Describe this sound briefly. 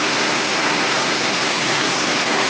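A few short clicks.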